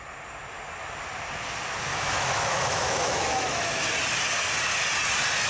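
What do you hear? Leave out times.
A PKP Intercity EU44 (Siemens Taurus ES64U4) electric locomotive hauling an EuroCity passenger train past at speed: a loud rush of wheels on rail with a repeatedly falling high whine.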